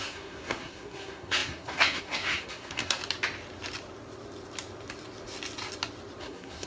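A kitchen knife sawing through a nori-wrapped sushi roll on a silicone mat: faint, irregular rasps and taps, over a low steady hum.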